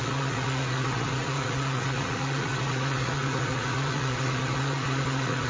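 Steady low hum with an even hiss over it: constant background noise with no change.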